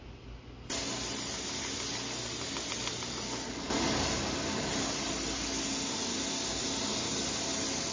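Belt grinder running with a steel knife blade pressed to the abrasive belt to sharpen its edge: a steady hiss of belt on steel that starts suddenly about half a second in and grows louder around three and a half seconds in.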